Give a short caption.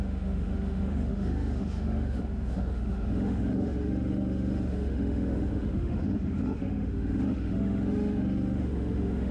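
Can-Am Outlander XMR 1000 ATV engine running while riding, its pitch rising and falling with the throttle.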